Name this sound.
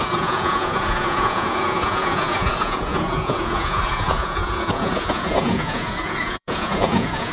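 RC car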